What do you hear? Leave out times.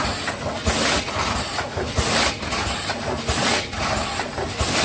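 Vertical form-fill-seal packing machine with a multihead weigher running, bagging small biscuits.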